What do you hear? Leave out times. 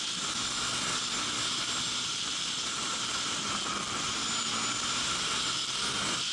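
ATV engine running steadily as the quad is ridden, its hum holding an even pitch under a constant rushing noise of wind and the ride.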